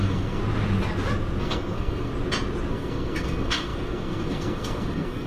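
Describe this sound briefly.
Onboard sound of a Nippon Sharyo diesel multiple unit running at speed: a steady low drone and rumble, broken by irregular clicks and knocks of the wheels over the track.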